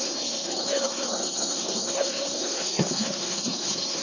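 Steady electrical hum with a constant high-pitched hiss, under faint, distant voices calling. There are a couple of soft thumps about three seconds in.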